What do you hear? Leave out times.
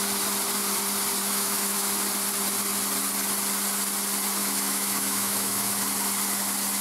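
Steady, fairly faint hiss of water falling as a curtain of droplets from a Tsunami water screen, with a steady low hum underneath.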